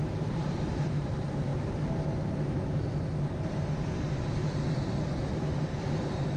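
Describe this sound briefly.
Steady drone of an aircraft engine with a constant rush of air, heard from inside a glider's cockpit.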